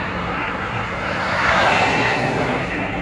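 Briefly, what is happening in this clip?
Road traffic noise.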